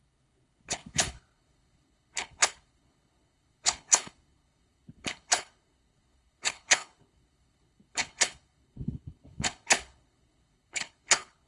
Sound effects > Objects / House appliances
OBJOffc-Samsung Galaxy Smartphone Three Hole Paper Punch, Punching Holes, No Paper Nicholas Judy TDC
A three hole paper punch punching holes without paper.
three-hole, holes, Phone-recording, punch, paper-punch, foley